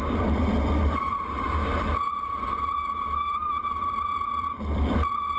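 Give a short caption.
Wind buffeting the microphone of a bicycle's handlebar camera on a fast road descent, with a steady high whine or squeal that wavers slightly.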